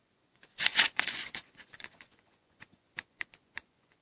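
Small cardboard box handled and turned over in the hand: a short scraping rustle about a second in, then a string of light, separate clicks.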